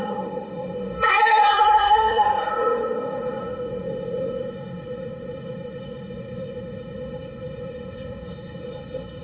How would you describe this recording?
Bolulla - Province d'Alicante - Espagne, Ambiance de nuit + cloche 4h + Ambiance du matin + cloche 7h, Écoute au casque préconisée, ZOOM F3 + AKG C451B